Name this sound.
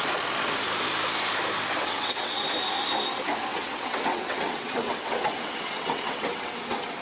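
train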